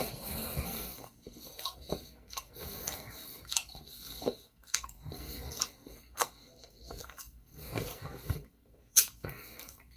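A man chewing a mouthful of sushi roll, with irregular small clicks and soft wet mouth sounds.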